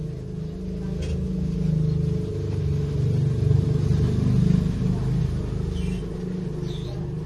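A low, steady engine rumble that grows louder toward the middle and eases off near the end.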